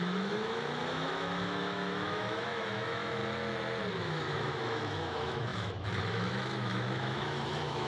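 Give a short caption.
Several demolition derby cars' engines running and revving, their pitch rising and falling as the cars accelerate and slow on the dirt.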